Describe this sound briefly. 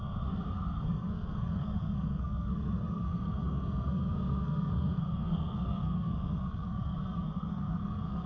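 Dirt bike engine running steadily at cruising speed, with wind buffeting the bike-mounted camera's microphone.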